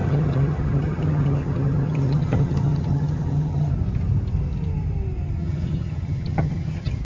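Steady road and engine rumble inside a moving car's cabin, with two faint clicks about four seconds apart.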